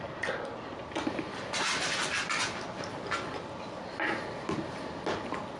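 Eating sounds: a metal spoon clicking against a plastic bowl several times, with a close run of rapid clicks and mouth smacking about two seconds in.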